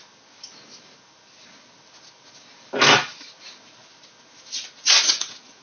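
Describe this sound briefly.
Small, irregular metallic clicks and ticks as a hex key is worked in a brass hammer head during assembly.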